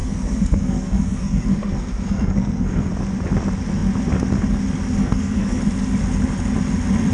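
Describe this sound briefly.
Wind buffeting the microphone of a camera on a road bike riding at about 25 mph in a racing pack, over a steady low hum.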